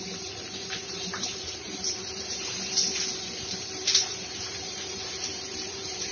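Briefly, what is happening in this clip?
Fish-paste-stuffed large chilies frying in hot oil in a frying pan: a steady sizzle with scattered pops and crackles.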